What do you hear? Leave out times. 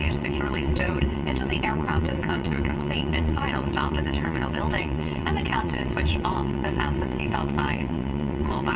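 Cabin noise of a Boeing 737 MAX 8 taxiing after landing: a steady rumble with a constant low hum from its CFM LEAP-1B engines at idle.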